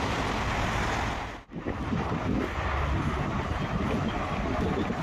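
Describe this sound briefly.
Wind buffeting the microphone outdoors.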